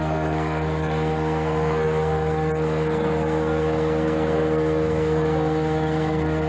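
Steady, even hum of several held low tones.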